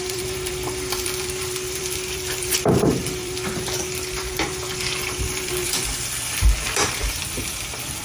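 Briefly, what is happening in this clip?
Sausages sizzling in hot olive oil in a frying pan, a steady faint hiss. Several clinks and knocks of a glass sauce jar and metal tongs against the crock pot break through.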